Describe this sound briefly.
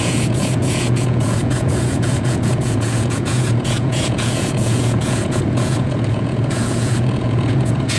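Airbrush spraying paint: a hiss that starts and stops in many short bursts as the trigger is worked, with a few longer unbroken passes, over a steady low hum.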